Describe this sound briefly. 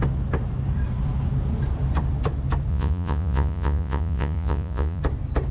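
Meat cleaver chopping roast meat on a chopping block: a long series of sharp knocks, loosening and tightening in pace.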